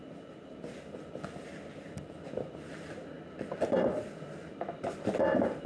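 Pizza dough being kneaded by hand on a floured metal worktable: soft pressing and rubbing, with two louder thumps of the dough against the table, about three and a half and five seconds in.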